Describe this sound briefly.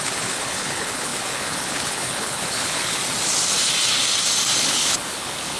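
Food sizzling on a grill over a fire pit, with the fire crackling.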